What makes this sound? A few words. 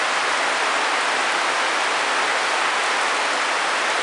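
rain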